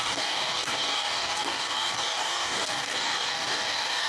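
Wagner heat gun blowing steadily with a high whine as it heats 3M vinyl wrap film, with four sharp crackles from the film as it is stretched by hand; the first, about a second in, is the loudest.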